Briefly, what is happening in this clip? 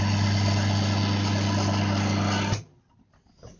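Small 0.55 kW three-phase induction motor energised with one stator winding connected backwards, giving a loud, steady mains hum. The reversed winding unbalances the motor's magnetic field, so it hums hard and quickly overheats.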